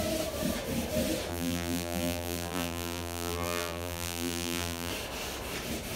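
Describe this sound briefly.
Whiteboard eraser wiping across a whiteboard in repeated strokes, faint.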